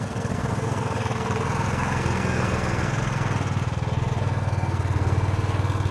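Royal Enfield single-cylinder motorcycle engine running with a fast, even beat, growing louder about one and a half seconds in as the bike is ridden over a rough, rocky dirt track.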